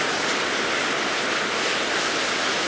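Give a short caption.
Ocean surf washing onto a beach.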